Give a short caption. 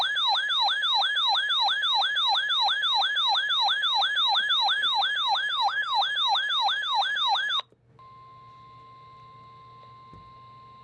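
RadioShack weather alert radio sounding its alert siren.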